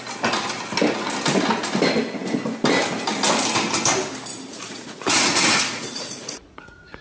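White metal baby gate rattling and clanking as a dog climbs up it: a run of irregular light metallic clicks and knocks, with a louder clatter about five seconds in.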